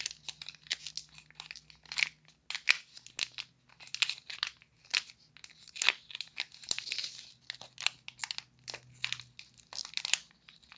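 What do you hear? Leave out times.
Hands crinkling, squeezing and twisting the plastic wrapper of a Millennium Air chocolate bar: a dense run of sharp crackles.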